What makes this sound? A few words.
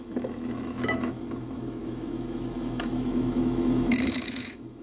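wood lathe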